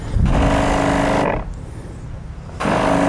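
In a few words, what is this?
sprayer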